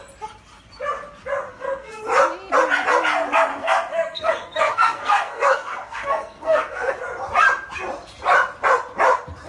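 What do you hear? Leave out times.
Many dogs barking and yipping over one another, a nearly unbroken chorus of kennel barking.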